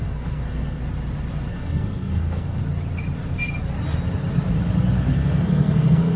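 VDL SB200 single-decker bus (Wright Pulsar), heard from inside, pulling away: the diesel engine's low drone grows louder from about one and a half seconds in, then drops suddenly near the end, as at an up-change of its Voith automatic gearbox. The bus has a blown exhaust, though it does not stand out from inside.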